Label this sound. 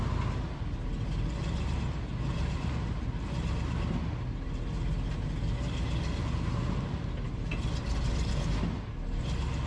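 truck engine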